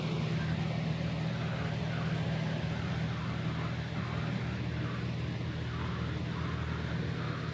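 McGraw-Edison Toastmaster 14-inch box fan running steadily on its high setting: a low motor hum under a strong, even rush of air from the blades.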